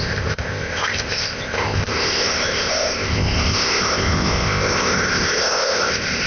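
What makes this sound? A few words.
vehicle engine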